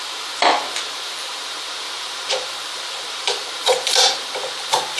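Sharp metallic clicks and clinks from metal pump parts and needle-nose pliers being handled during disassembly. There is a loud click about half a second in, then a few faint ones, and a cluster of clinks around four seconds in.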